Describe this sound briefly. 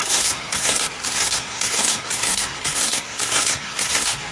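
AN/UGC-77 teletype running: its motor hums steadily while the mechanism clatters in bursts of rapid clicking.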